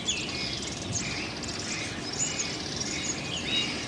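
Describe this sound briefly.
A chorus of many small birds chirping continuously, over a steady low background noise.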